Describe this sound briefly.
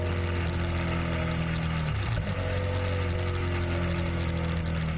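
Honda RC51's 90-degree V-twin engine running at steady cruising revs on the road, heard over wind rush on the microphone.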